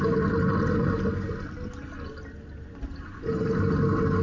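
Running tap or shower water splashing in a sink or basin, swelling louder twice: at the start and again about three and a half seconds in.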